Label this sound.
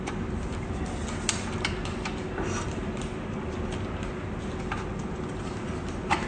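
aluminium profile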